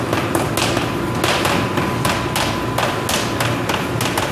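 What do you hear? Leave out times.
Chalk tapping and scratching on a blackboard as words are written.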